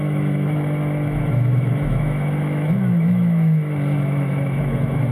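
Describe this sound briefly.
Porsche 996 GT3 Cup's naturally aspirated flat-six engine under racing load, heard from inside the cockpit: the pitch climbs through each gear and drops in a step at every upshift, with repeated dips as the driver brakes and downshifts for corners.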